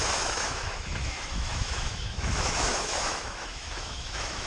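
Wind buffeting the microphone of a camera moving fast downhill, with the hiss of edges sliding and carving over packed snow. The hiss swells in waves, loudest near the start and again about three seconds in.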